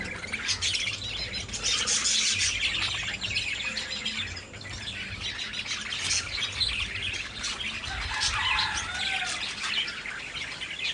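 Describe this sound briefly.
Birds chirping and twittering continuously.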